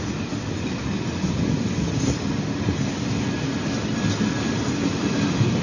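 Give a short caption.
Passenger train coaches rolling slowly over the tracks with a steady rumble. Now and then the wheels give a brief high squeal.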